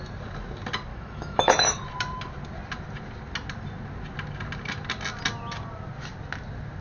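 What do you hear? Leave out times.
Metal clinks and taps of loosened bolts and tools as a scooter's CVT cover is unbolted by hand and pulled off.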